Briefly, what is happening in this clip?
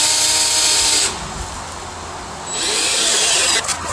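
Handheld power drill run in two bursts into a 2x4 board.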